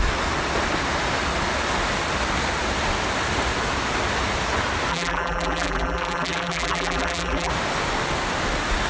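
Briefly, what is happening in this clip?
Steady rush of a mountain creek running below the trail, with a couple of soft low thumps.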